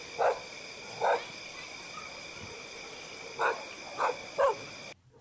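A dog barking five times, short single barks, over a steady high hiss of night ambience with faint high steady tones. The ambience cuts off suddenly about five seconds in.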